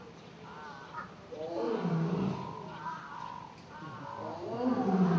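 Lion roaring: two long, deep calls about three seconds apart, each swelling and falling away, the second the louder.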